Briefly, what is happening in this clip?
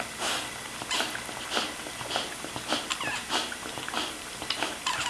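Soft coated wheaten terrier mother licking her newborn puppy clean, a run of quick wet licks, while the puppy gives thin, high squeaks.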